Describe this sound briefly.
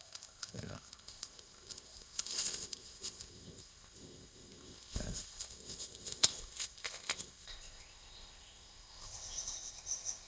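Wild boar feeding close by.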